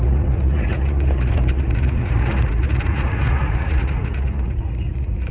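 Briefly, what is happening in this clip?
Car cabin noise recorded by a dashcam while driving on a snowy highway: a steady low rumble of engine and tyres, with wind noise and scattered light ticks.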